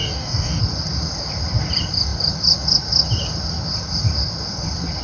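Crickets chirping faintly: a steady high-pitched trill with short pulses repeating irregularly on top of it.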